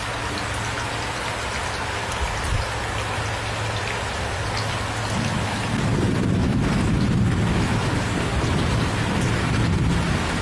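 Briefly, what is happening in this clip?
Steady heavy rain falling.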